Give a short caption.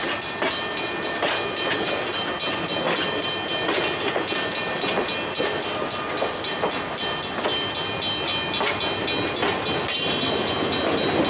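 Train cars rolling slowly past at close range: steel wheels clicking over the rail joints with a thin, high metallic ringing from the wheels.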